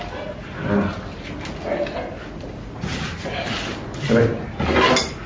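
Gloved hands working the soil and roots of a golden cypress's root ball: intermittent rustling and scraping, with some low muttering near the end.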